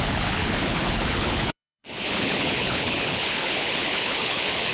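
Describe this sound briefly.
Steady rushing of a waterfall in full flow, an even wash of water noise.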